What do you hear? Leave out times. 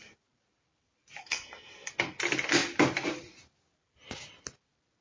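Plastic clicks and rattles from a Panasonic VCR remote control being handled, its flip cover open to the programming keys, in a few short bouts of clicking.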